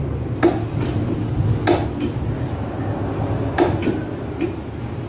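Hand ratchet and socket tightening the Chevy Cobalt's 18 mm strut-to-knuckle bolt: sharp metallic clicks at uneven spacing, the loudest about one and a half and three and a half seconds in.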